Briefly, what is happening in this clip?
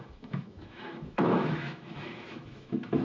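Clear plastic multi-drawer organizer being handled: its small drawers click and slide, and the box knocks against a wooden cabinet shelf as it is set in place.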